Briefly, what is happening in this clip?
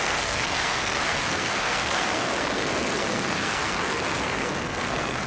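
Wind rushing over the microphone of a skier's point-of-view camera on a fast downhill run, mixed with the skis running on hard-packed snow.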